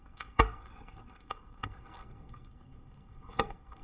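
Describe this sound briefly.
Metal forks clinking and scraping against a glass baking dish: scattered sharp clicks.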